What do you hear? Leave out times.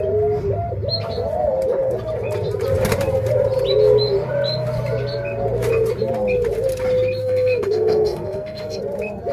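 Ringneck doves cooing without a break, one rise-and-fall coo after another with several birds overlapping, and faint high chirps running through it.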